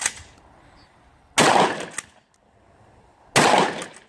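Two loud gunshots from a long gun, about two seconds apart, each trailing off quickly and followed by fainter sharp clacks.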